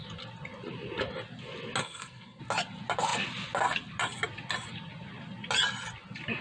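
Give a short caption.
Metal spoon scraping and clinking against a stainless steel bowl as rice in broth is stirred and scooped.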